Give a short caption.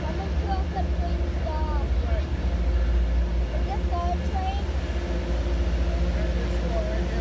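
MBTA commuter rail train pulling into the platform and standing, with a loud, steady low rumble throughout.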